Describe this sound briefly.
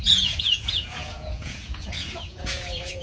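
Chickens calling in the background.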